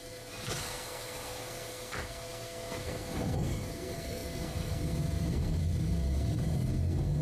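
Yokkaichi Asunarou Railway 260 series narrow-gauge train starting off from a stop, heard from the driver's cab. Two sharp clicks over a steady hum come first, then a low rumble of motors and wheels grows louder from about four and a half seconds in as the train pulls away.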